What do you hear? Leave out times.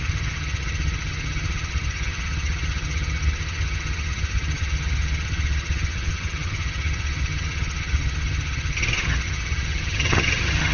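Go-kart engine heard from on board. It idles steadily on the starting grid.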